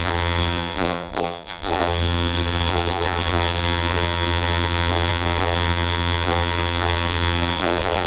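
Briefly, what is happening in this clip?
Vibratory parts feeder for a centerless grinder running: a steady low hum with a thin whine, and steel pins rattling and clicking on the vibrating table.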